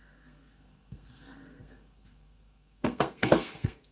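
Hand sewing of T-shirt fabric: mostly quiet, with a faint soft sound of thread being drawn through cloth. About three seconds in comes a cluster of short fabric rustles as the cloth is handled.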